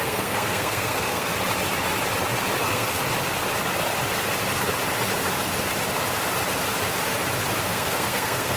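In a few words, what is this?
stream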